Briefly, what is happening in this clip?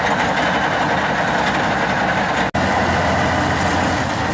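T-90 tank's 1000-horsepower V12 diesel engine running under load as the tank drives over soft ground.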